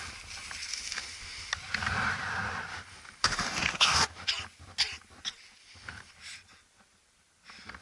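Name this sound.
wind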